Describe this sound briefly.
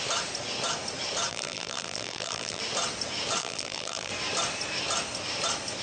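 Win 610 stand-up pouch making machine running at 114 cycles a minute with a 200 mm film draw.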